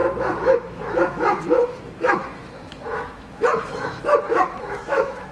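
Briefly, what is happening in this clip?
A dog barking repeatedly in quick, irregular runs.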